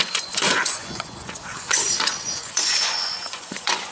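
Sharp knocks and clatters of a staged reenactment fight: weapon blows landing on wooden shields, about five strikes, some with a brief metallic ring.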